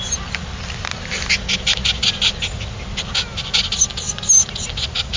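Jack Russell terrier panting fast, several quick breaths a second, close to the microphone, over a low rumble of wind on the microphone.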